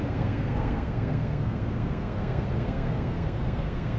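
Heavy rain falling steadily, as an even noise with a low rumble underneath.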